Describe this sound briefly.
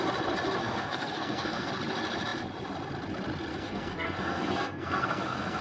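Wood lathe spinning an areca root blank while a hand-held turning tool cuts into it: a steady scraping rasp of the cut, with the lathe running underneath.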